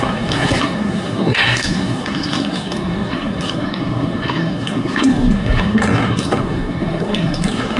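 A person biting and chewing a sauced chicken wing: quiet wet mouth sounds, with a sharper click or smack about one and a half seconds in and a few more a little past the middle.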